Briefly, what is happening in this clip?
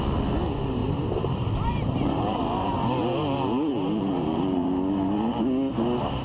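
Off-road dirt bike engine ridden hard, its revs rising and falling again and again as the rider accelerates and shifts across rough grass.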